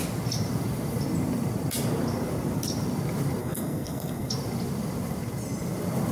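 A few sharp metallic clicks and clanks as a small cargo van's sliding side door is unlatched and pulled open and gear is handled, the loudest about one and a half seconds in, over faint high chirps.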